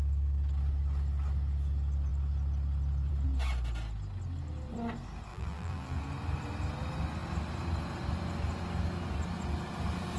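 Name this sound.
dump truck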